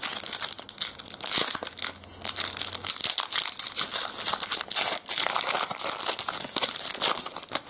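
Foil trading-card pack wrapper being torn open and crinkled by hand: a dense, irregular crackling and tearing, loudest a little past the middle.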